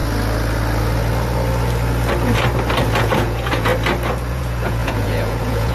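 Sumitomo S160 excavator's diesel engine running steadily under digging load, with a quick run of clanks and knocks from the bucket and linkage a little after one and a half seconds in, lasting about two seconds, as the ditching bucket digs into and lifts wet mud.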